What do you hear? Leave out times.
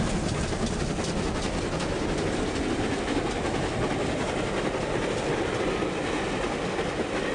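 Two steam locomotives, a GWR 57XX pannier tank and an LMS 3F 0-6-0 tank, double-heading a passenger train as it approaches and passes, with rapid exhaust beats and wheels on the rails.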